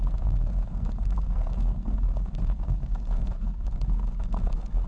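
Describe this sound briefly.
Steady low rumble of wind buffeting the microphone of a camera riding along a gravel fire trail, mixed with the crunch and rattle of tyres on the dirt.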